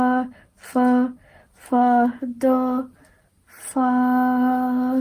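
A voice singing solfège note names, five separate notes on nearly one pitch, the last held for over a second.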